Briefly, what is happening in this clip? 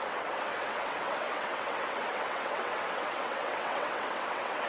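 Shallow river rapids rushing over rocks, a steady, unbroken sound of running water.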